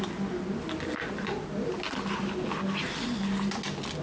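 Thick cardboard cut-out pieces and a board book being handled on a table: a few light clicks and taps, the sharpest about a second in, more around two seconds and just before the end.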